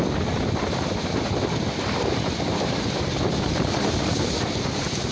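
Wind buffeting the microphone over the steady rush of rough surf breaking on the shore.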